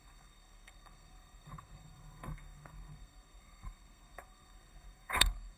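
Scattered faint ticks and clicks over a low steady hum, with one loud sharp knock about five seconds in.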